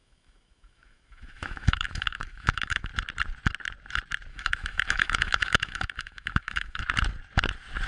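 Rapid clattering knocks and rubbing from a GoPro strapped to a basset hound as the dog moves quickly across the floor, starting about one and a half seconds in after a quiet moment.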